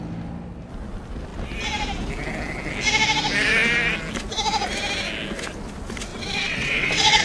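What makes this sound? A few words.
goat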